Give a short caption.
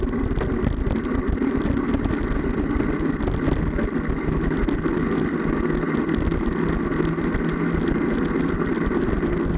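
Loud, steady wind buffeting and rolling rumble on a bicycle-mounted camera's microphone while riding on a paved path.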